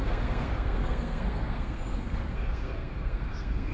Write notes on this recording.
In the corner, Traffic Sound, Binaural recording, Zoom H6+ Soundman OKM II